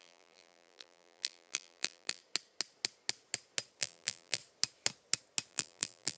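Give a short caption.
Hatchet hammering an orange plastic tent peg into the ground.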